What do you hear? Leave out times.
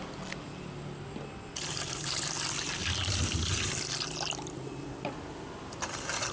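Liquid corn pudding mixture pouring and splashing into a pot, in two spells.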